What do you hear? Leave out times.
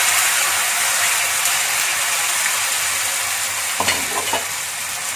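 Bánh xèo batter sizzling as it is ladled into a hot oiled frying pan over shrimp, bean sprouts and chives.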